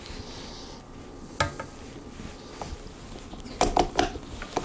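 Cookie dough being scraped off a stand mixer's coated flat beater, with the beater and spatula knocking against the stainless steel mixing bowl: a sharp knock about one and a half seconds in and a quick run of knocks around four seconds.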